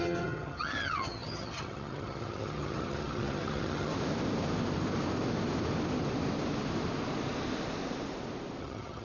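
Ocean surf washing over a rocky shore: a steady rush of waves that swells to its loudest midway and fades away near the end.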